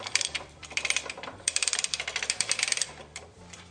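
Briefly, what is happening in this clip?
Hand-cranked hard rubber tire machine ratcheting: its crank and pawl click rapidly as the handle is worked in strokes to pull a rubber tire onto a carriage wheel.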